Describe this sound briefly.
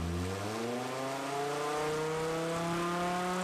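Naturally aspirated VW 2.5-litre 07K inline five-cylinder in a swapped Porsche 944, running on a chassis dyno.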